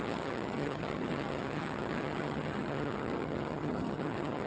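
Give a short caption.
Steady rushing wind on the microphone of a GoPro mounted on an Easy Star II RC plane in flight, from airflow over the plane.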